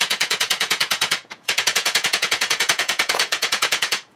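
A power tool hammering in rapid, even metal-on-metal blows, about eleven a second, in two long runs with a short pause between and a brief burst near the end, as it works at a rust-seized steel tractor drag link that does not come loose.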